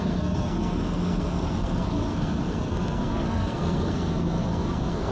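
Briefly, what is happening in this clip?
Steady wind noise on the microphone over open lake water lapping at a pier wall, with a low steady hum through roughly the first two-thirds.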